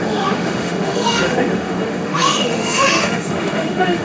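Several short bursts of high-pitched children's voices, the longest and loudest between about two and three and a half seconds in, over the steady low hum of a passenger ferry's engines.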